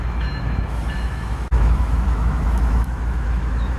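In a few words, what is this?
locomotive horn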